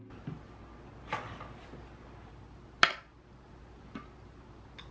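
Dishes and a glass jam jar being handled on a table: a soft knock about a second in, one sharp clack about three seconds in, and a few light taps near the end.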